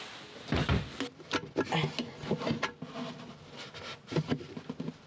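Hands twisting and pulling a plastic bilge pump loose from its snap-on strainer base: a run of irregular plastic knocks, clicks and rubbing.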